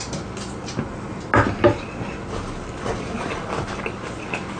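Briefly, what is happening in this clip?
Chewing and wet mouth sounds from a large mouthful of fried rice: a string of faint small clicks.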